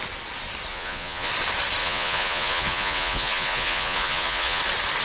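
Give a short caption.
Ham-wrapped veal escalope rolls, tied with string, sizzling steadily as they brown in hot oil in a stainless pot.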